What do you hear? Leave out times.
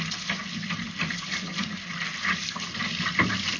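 Six-person outrigger canoe under way: paddle blades dipping and pulling through the water stroke after stroke, with water splashing and rushing along the hull.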